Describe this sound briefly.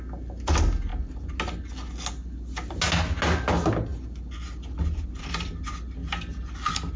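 Small clicks, taps and scrapes of a flat screwdriver prying the plastic-encased carbon brush out of a circular saw's motor housing.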